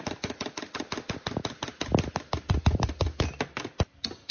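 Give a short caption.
Rusty metal parts of an old rolling planer being knocked and clanked against each other and a steel workbench as they are taken apart.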